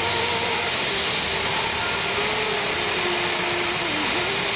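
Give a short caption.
Cockpit noise of a Cessna 172 landing and rolling out: the engine throttled back to idle.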